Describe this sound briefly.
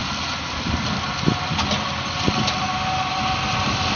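Tractor and sugar beet harvester engines running.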